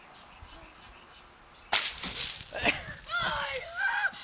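A shaken plastic soda bottle thrown onto asphalt bursts with a loud bang about two seconds in, followed by a hiss of spraying soda and excited shouting.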